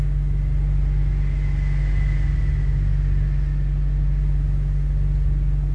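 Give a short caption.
A steady low hum, like a motor or fan running.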